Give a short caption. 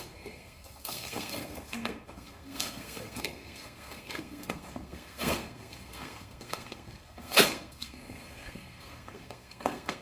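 A plaster leg cast being broken open and pulled apart by hand: irregular crunching and crackling of plaster and tape.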